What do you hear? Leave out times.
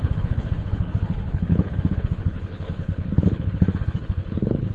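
Motorcycle engine running with a steady, rapid low pulsing, and a few brief louder surges.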